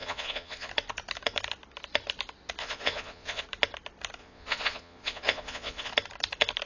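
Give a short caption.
Fast touch-typing, about 100 words a minute, on a Protozoa P.01 mechanical keyboard with lubed and filmed Tealios V2 linear switches, 45 g springs and an aluminium plate. The keystrokes form a dense, steady stream.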